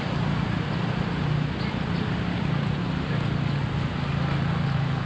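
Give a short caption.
Motorcycle engine running steadily while riding.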